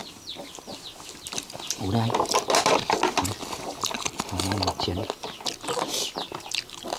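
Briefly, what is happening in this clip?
Spoons and utensils clinking and scraping against bowls and a serving pot during a meal: many small sharp clicks scattered throughout.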